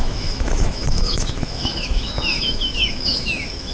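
Spatula knocking against the pan while stirring a sauté of onion and tomato, with two sharp knocks about a second in. Birds chirp in short falling notes over a steady high-pitched tone in the background.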